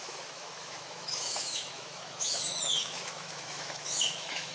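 Three short, high-pitched animal calls, each ending in a falling glide, about a second apart.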